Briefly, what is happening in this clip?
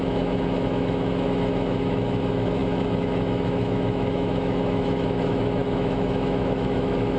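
Steady engine and rotor noise heard inside the cockpit of a Guimbal Cabri G2 helicopter in a low hover: its four-cylinder Lycoming piston engine and rotors run at constant speed, an even drone with several held tones.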